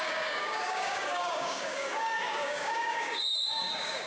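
Wrestling spectators and coaches shouting and cheering over one another, echoing in a gym hall. A short, shrill high-pitched tone cuts through about three and a half seconds in.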